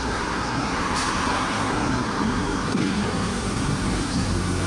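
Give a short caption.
Diesel single-deck buses pulling away and turning, their engines running under load, with the noise of passing street traffic.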